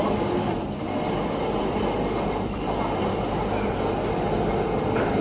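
Overhead hook trolley and hoist of a hanger-type shot blasting machine running on its steel rail, a loud metallic rolling rumble with some squeal. It stops abruptly near the end.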